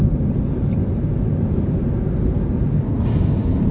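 Steady low rumble of road and wind noise from a car cruising on an expressway, with a brief hiss a little after three seconds in.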